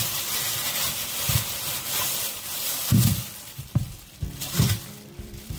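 Plastic bag rustling as hands pick white garden eggs out of it, with a few short knocks as the garden eggs are handled and set on a plastic chopping board.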